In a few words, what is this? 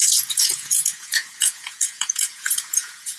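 paper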